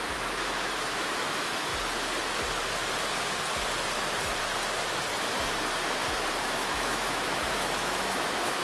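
Heavy rain falling steadily, a dense, even hiss.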